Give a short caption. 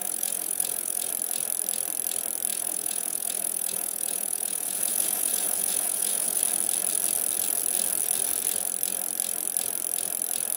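Steady, fast mechanical rattle with a bright hiss over it, running evenly with no breaks.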